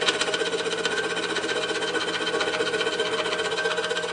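DeWalt scroll saw running, its blade stroking rapidly up and down as it cuts thin fretwork wood, a steady fast chatter.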